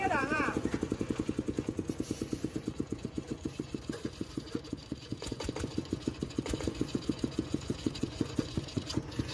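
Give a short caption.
Single-cylinder diesel engine of a công nông farm cart chugging with a steady, even beat under load as it tows a loaded dump truck on a cable.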